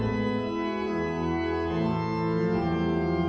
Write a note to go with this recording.
ein organist betritt die dorfkirche von st. peter ording und beginnt nach einer weile, ein orgelstueck, vermutlich von bach, zu spielen: an organ-player entering the church of st. peter and starting to play a piece presumably by js bach